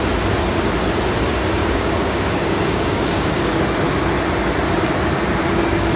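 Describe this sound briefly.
Steady mechanical background noise with a low hum, like air-handling or ventilation noise in a spray shop.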